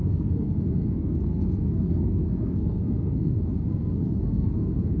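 Steady low rumble of a Boeing 737 MAX 9's CFM LEAP-1B engines and airflow, heard inside the passenger cabin during the climb after takeoff.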